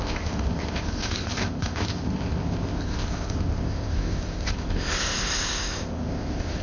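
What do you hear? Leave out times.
Steady low rumble of wind on the microphone.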